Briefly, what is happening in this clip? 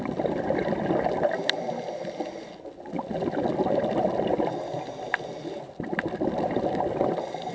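Underwater recording of a scuba diver's breathing.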